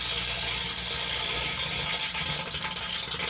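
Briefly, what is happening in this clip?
Sharp Carousel microwave oven humming while compact discs inside arc and spark.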